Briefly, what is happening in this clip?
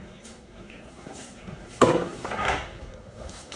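Kitchen clatter of dishes and utensils being handled.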